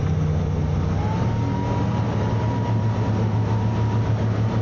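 Twin Suzuki outboard engines running steadily under load, driving in reverse to try to back a catamaran off the mud it is stranded on. A thin high whine rises about a second in and then holds steady.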